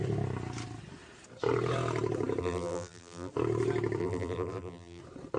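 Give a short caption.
Lions growling and snarling at one another while feeding together on a kill, one deep growl after another with short breaks between them.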